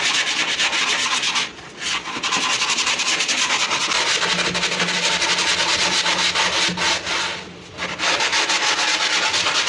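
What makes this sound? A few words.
sanding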